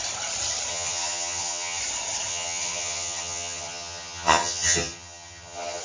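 Tamarind water poured from a steel bowl into a hot kadai of oil and tempering, hissing steadily as it hits the hot pan. About four seconds in, a short metallic clatter of steel utensils against the pan.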